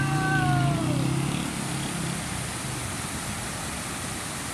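Motor vehicle engine running steadily with road noise on a rough track. In the first second a pitched tone slides downward and fades.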